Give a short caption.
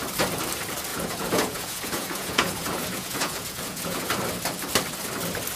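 Rain falling on a roof: a faint, steady patter with irregular sharper ticks of single drops striking.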